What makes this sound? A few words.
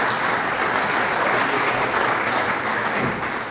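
applause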